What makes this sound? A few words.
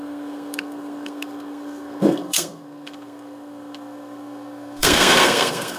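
pistol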